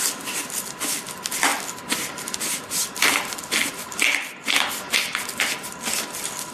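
Hand-twisted pepper grinder cracking peppercorns, in short irregular spells of crunching and clicking, most of them in the second half.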